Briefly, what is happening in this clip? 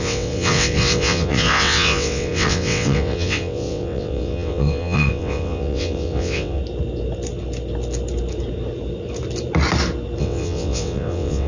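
Metal fork clinking and scraping against a ceramic bowl in quick irregular strokes as a chopped egg and crab-stick mayo filling is mashed and mixed. Later the strokes thin out to a few softer scrapes of a wooden spoon stirring and spreading the thick filling, over a faint steady hum.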